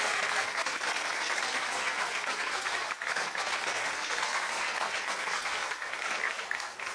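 Audience applause: a crowd clapping steadily, starting just after the start and fading out near the end.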